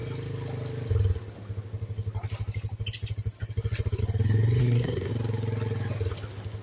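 Small motorcycle engine running at low speed with a regular pulse, swelling briefly as the throttle opens about four and a half seconds in. A short thump about a second in.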